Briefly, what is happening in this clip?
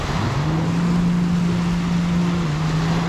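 Jet ski engine running, its pitch rising, holding and falling several times as the throttle changes, over wind and surf.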